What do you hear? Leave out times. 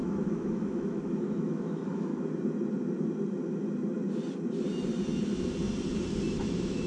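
Steady roar of a running blacksmith's forge.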